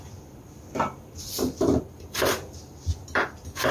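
Chef's knife cutting a peeled potato into chunky cubes on a wooden cutting board: about six separate knocks of the blade on the board at an uneven pace, the loudest about two and a half seconds in and just before the end.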